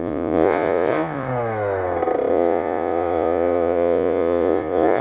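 Kawasaki KX80 two-stroke dirt bike engine revving under way. The pitch climbs over the first second, drops off, holds steady through the middle and climbs again near the end.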